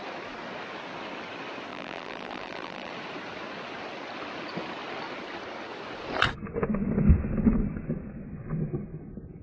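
Creek water rushing steadily over rocks underfoot. About two-thirds of the way in, the sound suddenly turns muffled, with heavy knocks, thumps and splashing: the hiker slipping on the rocks and falling into the creek with his pack.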